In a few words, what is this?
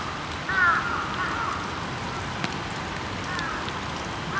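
bird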